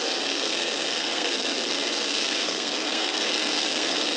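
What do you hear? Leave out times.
General Electric J79-11B turbojet from an F-104 Starfighter running in afterburner: a loud, steady rush of jet noise that holds unchanged throughout.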